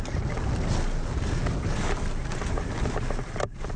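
Wind buffeting the microphone of a mountain bike rider's action camera at speed, under the rumble of tyres on a dirt trail and the bike rattling and clacking over bumps. The sound cuts out for a moment near the end.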